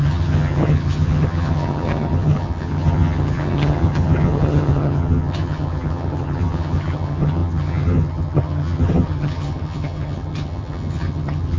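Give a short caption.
Wind buffeting the microphone: a low rumble that swells and drops in uneven gusts.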